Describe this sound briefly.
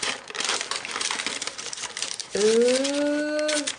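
Scissors cutting through a paper wrapper, the paper crinkling and rustling in a quick run of snips and crackles as it is turned.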